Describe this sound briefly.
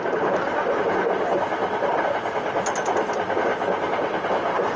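Hankyu 9300-series electric train running along the line, a steady rumble of wheels on rail heard from inside the front of the train.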